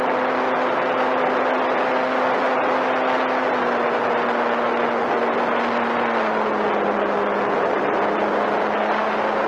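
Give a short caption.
A model airplane's motor and propeller heard up close from the onboard camera: a steady whine over the rush of wind on the microphone.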